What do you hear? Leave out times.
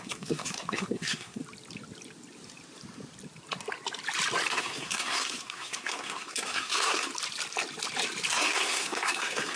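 Old English Bulldogge pawing and stomping in the water of a plastic kiddie pool, making constant irregular splashes.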